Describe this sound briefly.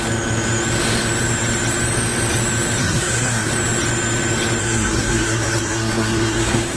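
Multiplex Moviestar RC plane's electric motor and propeller running steadily, heard through the onboard camera, with a held drone and a wavering high whine over airflow noise.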